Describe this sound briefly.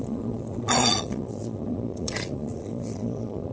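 Color-changing putty being stretched and kneaded by hand, giving faint squishing, sticky crackles and clicks over a steady low hum.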